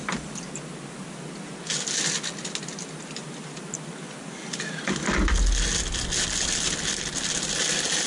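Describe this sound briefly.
Plastic packaging crinkling and rustling as small plumbing parts are unwrapped and handled, with a few knocks.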